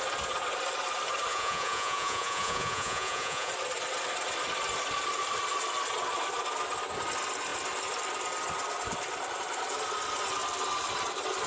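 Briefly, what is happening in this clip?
Niyama electric salad maker's motor running with a steady whine that wavers slightly in pitch while its cutting disc slices a bitter gourd pushed down the feed chute.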